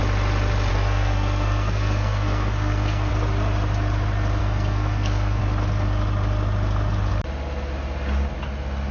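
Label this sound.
bulldozer engine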